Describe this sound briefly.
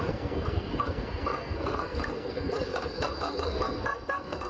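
Melbourne E-class trams taking curved track: a steady high wheel squeal over the rumble and clatter of the tram passing.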